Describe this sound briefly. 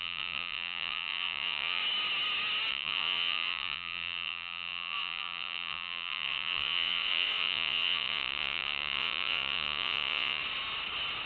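KZ2 shifter kart's 125cc two-stroke engine screaming at high revs. The pitch rises and falls as the kart brakes into corners and accelerates out of them, with short dips in revs a few times.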